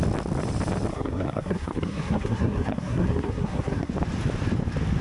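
Wind buffeting the microphone of a camera riding on a racing bicycle at speed: a steady low rumble with many quick gusty flickers.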